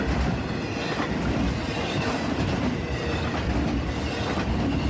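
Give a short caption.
Intermodal freight train rolling past at close range: a steady rumble of steel wheels on rail with repeated clacking as the wheel sets cross rail joints.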